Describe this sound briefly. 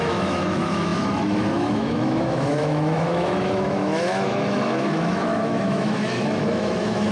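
Several stock-car engines racing together, each revving up and down so that many pitches overlap and rise and fall over one another.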